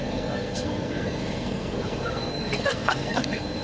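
Steady engine and ventilation rumble inside a coach bus cabin, with a thin high whine coming in about three seconds in. Faint passenger voices come through near the end.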